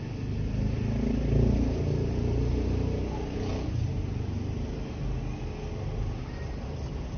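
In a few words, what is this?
brake shoes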